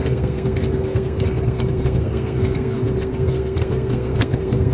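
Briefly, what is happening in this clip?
Fine-tip pen scratching over paper as a plastic Spirograph wheel is rolled around its toothed ring, with many small, sharp plastic clicks.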